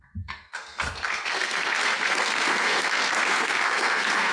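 A large audience applauding. The clapping swells in about a second after a couple of low knocks and then holds steady.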